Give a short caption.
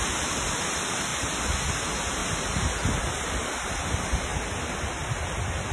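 Water cascading down the stepped stone face of a dam spillway.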